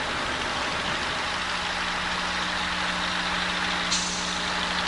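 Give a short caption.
Delivery truck running while its truck-mounted boom crane hoists a pallet of concrete blocks.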